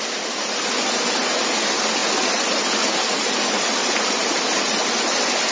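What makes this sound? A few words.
waterfall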